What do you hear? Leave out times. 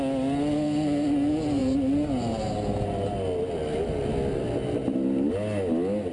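1989 Honda CR250R's two-stroke single-cylinder engine, heard from on board, revving up and dropping back over and over as it is ridden flat out, the pitch climbing and falling many times.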